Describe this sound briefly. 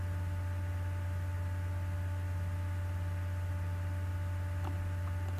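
Steady electrical mains hum with several faint steady higher tones, and a few faint clicks.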